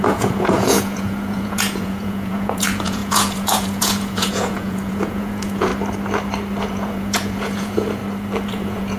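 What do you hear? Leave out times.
Close-up chewing of rice and fried chicken eaten by hand, with irregular sharp clicks of fingers tapping and scraping a stainless steel tray, over a steady low hum.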